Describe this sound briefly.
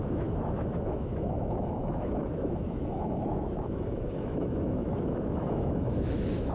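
Breaking-wave whitewater rushing and churning around a surfer's GoPro camera, with water and wind buffeting the mic in a loud, steady roar.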